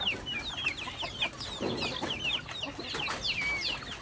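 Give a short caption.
A flock of chickens clucking in a farmyard, with a steady stream of short, high falling chirps throughout.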